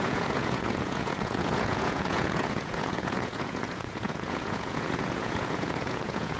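Steady rain falling, a dense hiss of fine drops that eases slightly about two and a half seconds in.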